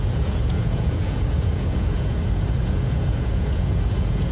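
A steady low rumble of background noise, with a few faint light clicks.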